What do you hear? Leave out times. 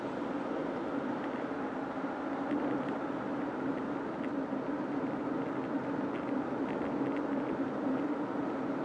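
Steady road and engine noise of a moving car heard from inside the cabin, with a low, even hum.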